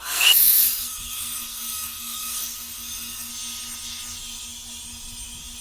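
Revlon One-Step hot-air brush switched on. Its motor whine rises quickly to a loud peak, then settles after about a second into a steady whine with rushing air.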